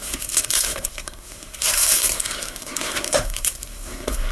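A large 60 by 80 diamond painting canvas and its plastic cover film rustling and crinkling as it is handled and turned over, in irregular bursts that are busiest about one and a half seconds in and again near the end.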